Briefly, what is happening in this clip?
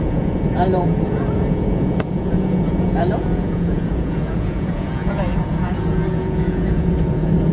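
Steady low drone in the cabin of an Airbus A320 taxiing after landing, with passengers' voices murmuring indistinctly over it.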